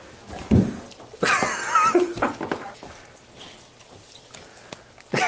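A dog whining in short, wavering whimpers, a couple of times, with a dull thump about a second in.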